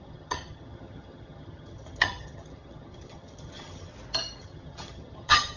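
Ceramic plates and a utensil clinking against each other and the stone counter: four sharp clinks a second or two apart, the last two the loudest, over a low steady hum.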